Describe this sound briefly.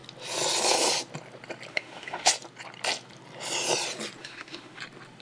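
Eating sounds: wet chewing and small mouth clicks.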